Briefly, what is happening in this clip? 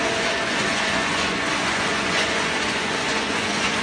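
Steady machinery noise from a horizontal hydraulic baling press, its motor and hydraulic pump running.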